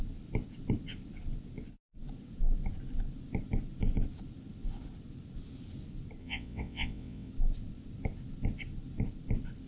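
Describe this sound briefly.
Stylus tip tapping and stroking on the glass screen of a 12.9-inch iPad Pro while drawing.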